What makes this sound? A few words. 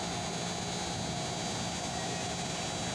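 tennis ball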